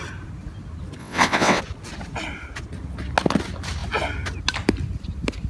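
Two sharp smacks of a softball, about two seconds apart, as ball meets bat and leather glove in infield fielding practice, with softer scuffs of cleats on the dirt between them.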